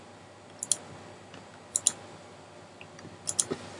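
Computer mouse clicks, mostly in quick pairs like double-clicks, about three times, a little louder and closer together near the end.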